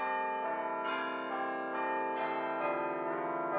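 Bells ringing in a sequence of struck notes, a new note every half second to a second, each one ringing on under the next.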